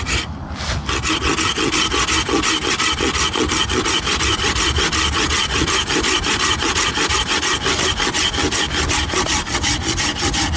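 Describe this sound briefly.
Hand saw cutting through a thick wooden stick with quick, even back-and-forth strokes.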